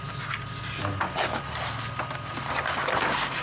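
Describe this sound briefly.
Paper pages of a children's activity book being flipped and a large fold-out sheet opened out: irregular rustles and swishes of paper with a few sharp taps, over a faint steady hum.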